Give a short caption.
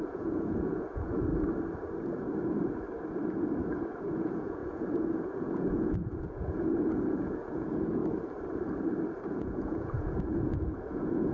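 Creek water rushing and gurgling, heard muffled through an underwater camera, with a rumble that surges over and over.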